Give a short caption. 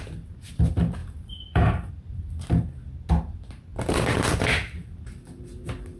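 A deck of oracle cards shuffled by hand.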